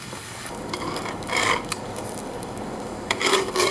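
A metal spatula scraping and sliding across an oiled electric griddle as flatbreads are turned while they bake: a few short scrapes, then a longer run of scraping near the end.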